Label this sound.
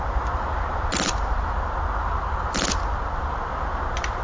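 airsoft rifle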